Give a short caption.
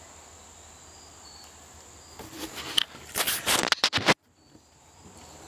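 Insects, crickets by the sound, trilling steadily on a high note.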